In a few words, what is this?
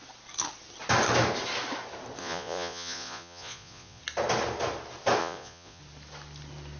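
chewing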